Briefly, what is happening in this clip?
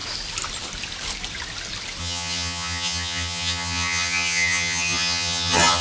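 Water pouring and trickling over a wooden undershot waterwheel as it turns, with occasional sharp wooden knocks.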